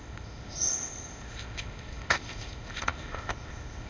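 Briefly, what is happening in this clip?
Outdoor ambience with a steady high insect drone.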